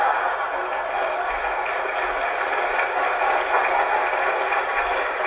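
Theatre audience laughing and applauding after a punchline, loudest at the start and easing off slightly after about a second.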